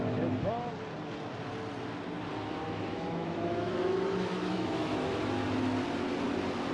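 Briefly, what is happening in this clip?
A pack of stock cars racing at speed on a short oval, many engines running together.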